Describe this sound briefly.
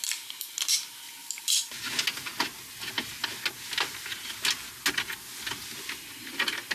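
Small hard parts clicking, clinking and rattling as they are handled, in many quick irregular knocks.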